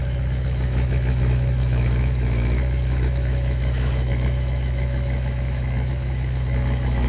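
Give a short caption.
Heavy diesel engine of a construction machine running steadily at a constant low pitch.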